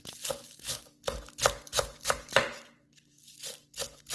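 Chef's knife slicing green onions on a wooden end-grain cutting board: quick cuts, each ending in a knock of the blade on the wood, about three a second, with a short break a little after halfway.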